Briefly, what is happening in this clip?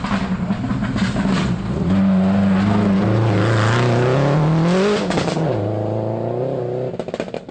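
Rally cars at full throttle passing close on a loose gravel stage, one after another, engines revving up and dropping back with each gear change, tyres scrabbling through the gravel. The sound breaks off abruptly a few times between passes.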